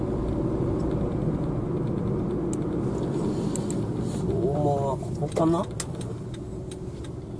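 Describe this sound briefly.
Car driving along a road, heard from inside the cabin.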